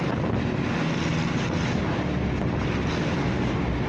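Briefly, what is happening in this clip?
Steady motor-vehicle engine rumble with wind noise on the microphone, with no clear change.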